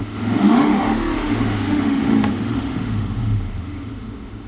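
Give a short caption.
Supercharged Ford F-150 revved repeatedly through a true-dual exhaust with JBA shorty headers, an X-pipe and Varex valved mufflers: about seven rises and falls in engine speed, some as quick blips.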